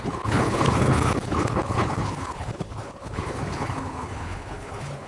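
Cruiser-style motorcycle engine riding past, loud at first and then fading as it moves away, its pitch dropping as it passes. This is a test ride on a used bike, and it runs normally with no faults heard.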